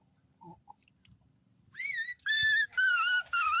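An animal's high-pitched, wavering calls, four in quick succession starting about halfway through, after a quiet first half.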